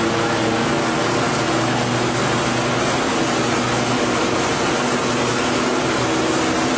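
Corrugated cardboard production line running: a steady machine hum of several tones over a constant hiss, from motors, drives and paper webs travelling over the rollers.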